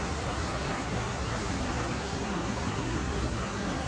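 Heavy ocean surf breaking and foaming over a rocky shore: a steady, even roar with a strong low rumble.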